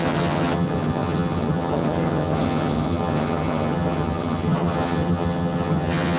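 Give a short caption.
Choppy sea water washing and breaking.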